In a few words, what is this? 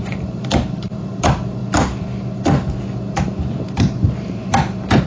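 slime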